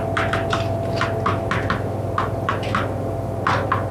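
Chalk clicking faintly on a blackboard as characters are written: a string of short, irregular taps, a few each second.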